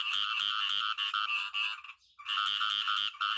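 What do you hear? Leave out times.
Khiat i-mo frogs (เขียดอีโม้) calling in long bouts of rapid pulsed croaks.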